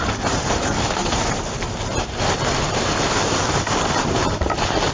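Plastic trash bags rustling and crackling as they are grabbed and shifted, with many small crackles in a dense, continuous rustle.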